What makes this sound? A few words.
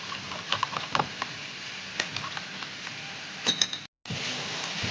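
stirring and frying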